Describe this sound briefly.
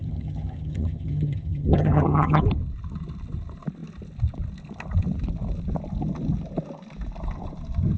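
Muffled rushing and gurgling of water around a submerged GoPro camera, heard through its housing, with many uneven low thumps.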